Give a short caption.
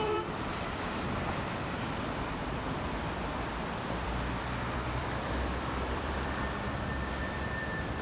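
Steady road and traffic noise heard from a moving vehicle on city streets.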